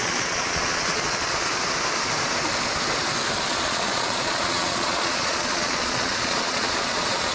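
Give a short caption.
A small waterfall spilling over limestone rock into a spring pool: a steady rush of splashing water.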